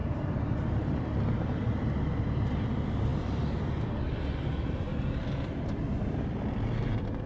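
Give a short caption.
A 2003 Porsche 911 Carrera's rear-mounted 3.6-litre flat-six running steadily, heard from inside the cabin.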